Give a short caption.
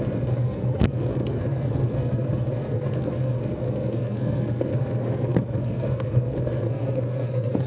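Steady rolling noise of a carbon 6Fattie mountain bike riding a rocky dirt singletrack, heard through a bike-rider's action camera.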